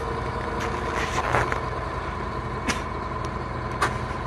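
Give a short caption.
Diesel engine of a logging machine running steadily at a distance, with a few sharp clicks over it.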